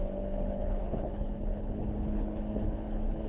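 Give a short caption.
1998 Acura Integra GSR's B18C1 four-cylinder engine heard from inside the cabin on track.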